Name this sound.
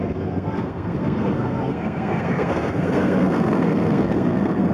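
roller coaster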